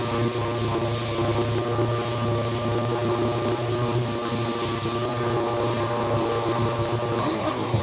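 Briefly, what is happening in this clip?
Pneumatic random-orbital (DA) sander running steadily against a painted trunk lid: a continuous air-motor whine over a hiss of exhaust air, its pitch wavering slightly as it is pressed into the panel. It is sanding off the glossy paint coat down to the primer.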